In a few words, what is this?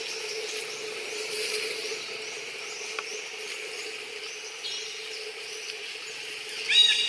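monkey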